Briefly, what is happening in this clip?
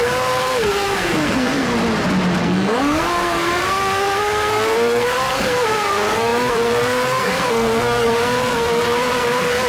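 Loud race car engine heard from inside the cockpit, revving hard and rising and falling in pitch over and over as the car accelerates, shifts and takes corners.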